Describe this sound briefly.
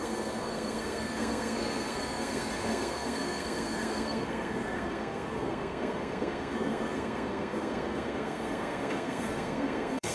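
Passenger train running, heard from an open coach door.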